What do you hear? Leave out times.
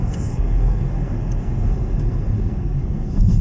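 Steady low rumble of a motor vehicle.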